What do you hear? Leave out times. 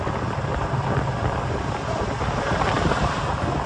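Open golf cart driving along a paved road: wind buffeting the microphone over the cart's steady running noise and tyre rumble.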